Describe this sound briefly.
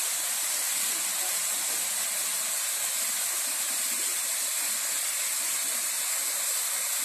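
Small waterfall pouring in several strands over stepped rock ledges into a shallow pool: a steady rush of falling and splashing water.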